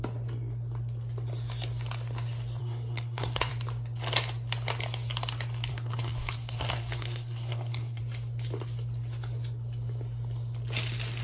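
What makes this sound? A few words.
snack bag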